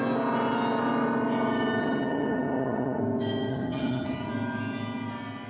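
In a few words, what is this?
church bell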